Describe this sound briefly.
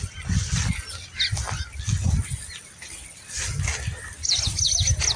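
Small birds calling.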